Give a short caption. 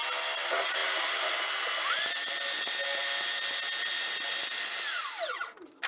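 Small metal lathe drilling a 9.5 mm pilot hole in a part held in its three-jaw chuck. Its motor whine steps and glides up and down in pitch, and the sound breaks off abruptly several times.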